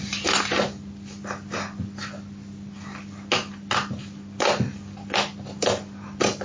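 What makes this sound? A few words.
slime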